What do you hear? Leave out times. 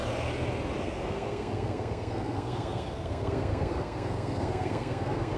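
Ride in a motorcycle tricycle through city traffic: its engine runs with a steady low hum under constant road noise, while cars and motorcycles pass close by in swells.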